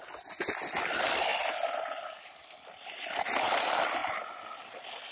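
1/16 Cheerwing short course RC truck drifting, its tyres skidding across the ground in two swells of hiss, each lasting a second or two. The second swell comes about three seconds in.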